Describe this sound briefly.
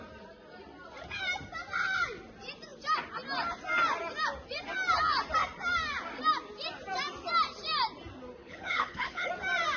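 Crowd of children at the ringside shouting and cheering, many high-pitched voices yelling over one another throughout.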